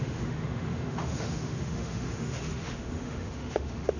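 Steady rumble and hiss of a commercial kitchen around a flat-top griddle. Near the end, two short sharp knocks a third of a second apart as a knife cuts through the wrap onto a cutting board.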